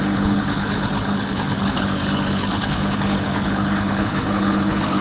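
A steady engine drone, a low even hum with fixed tones that hold without change, and a faint higher whine drifting slowly in pitch.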